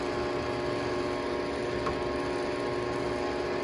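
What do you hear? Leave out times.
Steady electrical hum with a few constant tones over a faint hiss, unchanging throughout.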